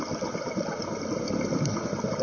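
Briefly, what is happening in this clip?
Scuba regulator breathing heard underwater.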